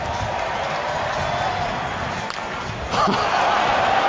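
Stadium crowd noise, then a single sharp crack of a wooden bat hitting a baseball about two and a half seconds in, on a swing that sends the ball out for a home run. The crowd noise swells a little after the hit.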